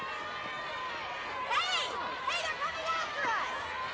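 A crowd of protesters shouting over a general crowd hum, with several high, raised voices cutting through about two seconds in and again near the end.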